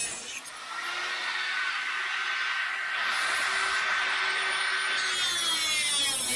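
Small corded angle grinder with an abrasive cut-off disc cutting a metal rail, grinding loudly at first. About half a second in it is lifted off the metal and runs free with a steady whine. Near the end it bites back into the cut with the rough grinding sound again.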